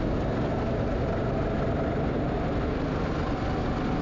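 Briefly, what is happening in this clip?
Go-kart engine running under way, loud and steady, its pitch drifting a little up and down as the kart goes through the corners.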